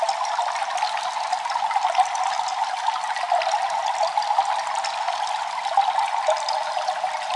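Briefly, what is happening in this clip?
A small stream of water pouring from a spout into a pool, a steady splashing trickle with no deep rumble.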